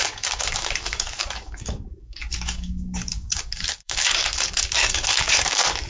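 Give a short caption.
Foil trading-card pack wrappers crinkling and tearing open, with cards being handled and slid against each other.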